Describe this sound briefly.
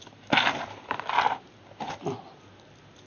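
Fingers pressing rice stuffing into a hollowed zucchini by hand: a few short, wet crunching squelches.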